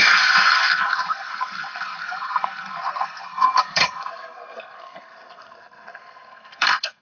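Roulette wheel spun with its ball rolling around the track, loud at first and slowly fading, with sharper clatters about three and a half seconds in and near the end.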